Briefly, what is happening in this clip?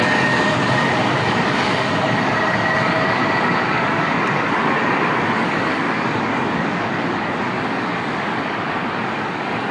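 Los Angeles Metro Expo Line light-rail train passing close by: a steady rumble and rattle of steel wheels on rail, with brief thin high whining tones from the wheels.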